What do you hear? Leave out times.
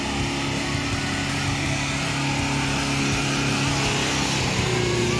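Mitsubishi dual-cab ute's engine running at steady revs under load as it climbs a steep, muddy track.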